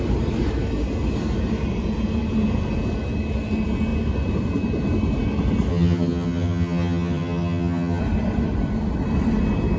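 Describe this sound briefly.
Freight train cars rolling past on the rails: a steady rumble and clatter of steel wheels, with a thin high squeal on and off.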